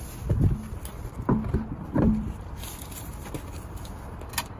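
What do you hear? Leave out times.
Car road wheel being fitted back onto the hub.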